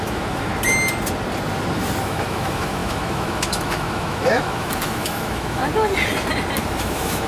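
Inside a 2002 MCI D4000 coach under way: the steady noise of its Detroit Diesel Series 60 engine and the road, with light clicks and rattles. About half a second in, a short high stop-request chime sounds, as the stop-request sign lights up.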